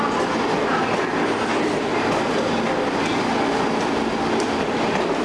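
Pullman-Standard R46 subway cars running out of the station at close range: a steady, loud rumble of steel wheels on the rails, with faint clicks over the rail joints.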